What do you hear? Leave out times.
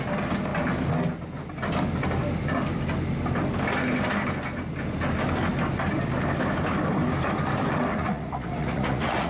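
Volvo excavator's diesel engine running steadily under load as its bucket tears into a wood-framed house, with wood cracking and crunching now and then.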